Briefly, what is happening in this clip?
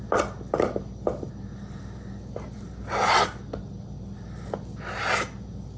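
Ceramic knife cutting pressed tofu on a bamboo cutting board: irregular sharp taps of the blade against the board, mixed with a few longer slicing strokes, about nine in all.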